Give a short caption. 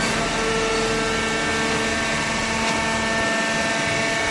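Hydraulic cardboard baler running.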